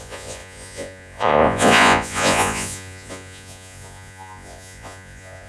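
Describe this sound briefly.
Dishes being washed by hand in a kitchen sink: glasses and a pot clink and knock.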